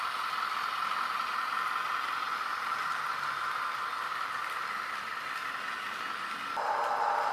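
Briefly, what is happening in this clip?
A model railway's diesel locomotive sound running steadily, with a rattling, clattering running noise.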